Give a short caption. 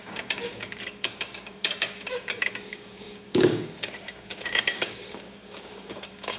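Steel spanners clinking and scraping against brass refrigerant quick couplings on copper lines as a coupling is held and unscrewed, a stream of small irregular metallic clicks.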